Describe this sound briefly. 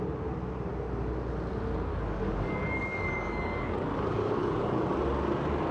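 Road traffic noise around a motorcycle in city traffic.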